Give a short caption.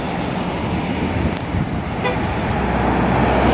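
Large diesel coach buses and road traffic passing close by. The engines run with a steady low hum that swells and falls as vehicles go past.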